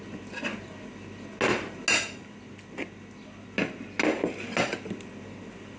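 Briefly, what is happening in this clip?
Glass plates and a metal spoon clinking and clattering as the dishes on the table are moved and stacked.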